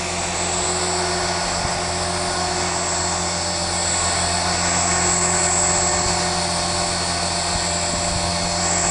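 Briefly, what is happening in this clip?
Electric 450-size RC helicopter (Curtis Youngblood Rave 450) spooling up.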